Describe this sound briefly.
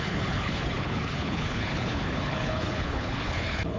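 Motorcycle engine heard from on board at a race track, with wind noise.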